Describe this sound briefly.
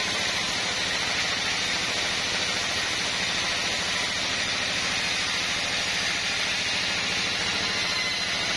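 Sawmill band saw running, its blade ripping lengthwise through a timber board: a steady hiss of cutting over the machine's even hum.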